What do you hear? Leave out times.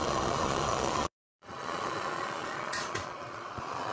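Soviet 'Breżniewka' (Prymus) petrol camping stove, a copy of the Optimus Hunter, burning with a steady loud hiss under a pot of water. The sound comes in several stretches that cut off suddenly, with sharp metal clinks and knocks from handling the stove and pot in between.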